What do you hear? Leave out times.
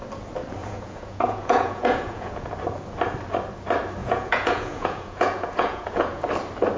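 Light clicks, taps and scrapes of a screwdriver working fasteners out of a motorcycle's plastic tail fairing.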